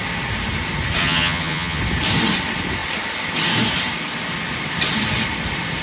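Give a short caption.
Vertical band saw running with a steady hiss, cutting small pieces of branch wood one after another.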